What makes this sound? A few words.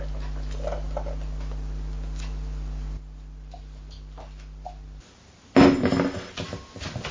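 immersion blender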